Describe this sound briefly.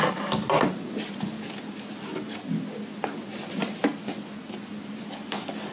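Pink card being folded into accordion pleats and creased by hand on a wooden tabletop: irregular crinkles and rustles of the paper, with a few sharper clicks among them.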